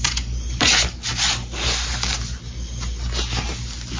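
Soft rustling of paper and card as the pages of a handmade junk journal are handled and turned, with one sharper rustle a little under a second in.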